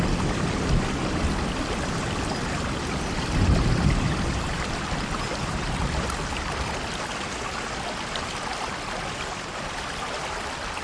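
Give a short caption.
Thunderstorm.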